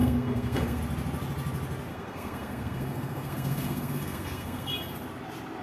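A large road vehicle's engine running with a low, rapid throb. It eases after the first second and swells again around three to four seconds in. A short high chirp sounds about five seconds in.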